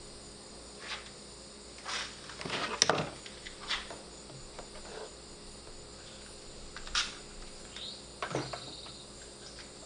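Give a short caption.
Scattered knocks and clunks of wooden jig pieces being set down and shifted into place on a table saw sled, with a steady high insect chirring in the background.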